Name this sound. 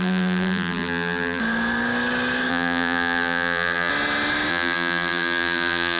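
motorcycle engine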